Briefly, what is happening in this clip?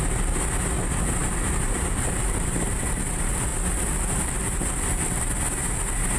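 Cabin noise of a Daihatsu Gran Max pickup driving flat out at about 140 km/h: a steady, loud mix of engine, road and wind noise with a constant high-pitched hiss over it.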